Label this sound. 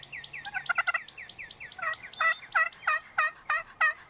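turkey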